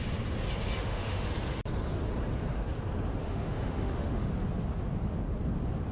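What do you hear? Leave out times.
A car being driven on the road: a steady low rumble of engine and road noise.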